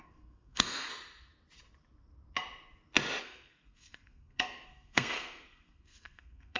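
A Gränsfors Bruks splitting maul striking the bottom of a wooden axe handle, three heavy blows about two seconds apart, each ringing briefly and fading, with lighter knocks before the second and third and near the end. Each blow drives the 5-pound axe head further down onto the handle to seat it before wedging.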